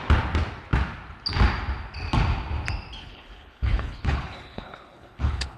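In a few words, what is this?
basketball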